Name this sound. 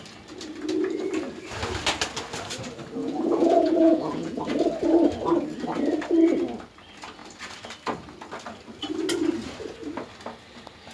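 pigeon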